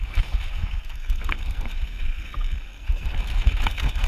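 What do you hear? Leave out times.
Orange Five full-suspension mountain bike ridden fast down a loose, rocky slate trail: tyres crunching over stones, with frequent sharp rattles and knocks from the bike over the rough ground and a constant low rumble of wind on the chest-mounted camera's microphone.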